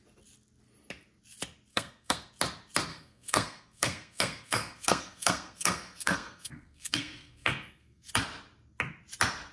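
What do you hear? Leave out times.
Mallet knocking a wooden block to drive a wooden wedge down into the slot in the top of an axe handle, seating the head.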